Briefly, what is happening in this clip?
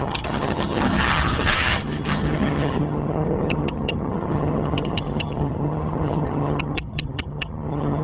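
Wind buffeting the microphone with a heavy, continuous rumble.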